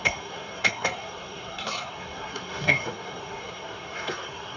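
Light clinks and taps of small glass bottles and jars being handled and set down on a table: about seven separate knocks, one about two and a half seconds in with a short ring.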